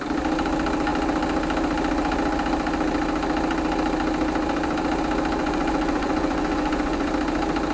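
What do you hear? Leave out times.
Electric sewing machine stitching fabric with a steady hum.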